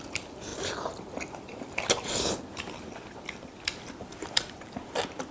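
Close-miked eating: chewing with sharp wet mouth clicks, and a short noodle slurp about one and a half seconds in.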